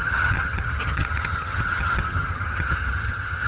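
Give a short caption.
Wind buffeting the microphone of a body-mounted action camera with a low, fluttering rumble, while skis hiss steadily over firm groomed snow during a downhill run.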